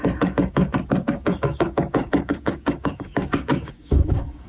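A felting needle stabbing wool fibres through felt into a foam mat in quick, even taps, about six a second. The tapping stops just before the end, followed by a single dull thump.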